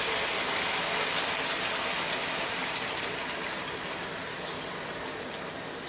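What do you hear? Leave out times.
Water poured in a steady stream into a kadai of hot, oil-separated chicken curry, splashing and hissing into the gravy; the sound slowly grows quieter.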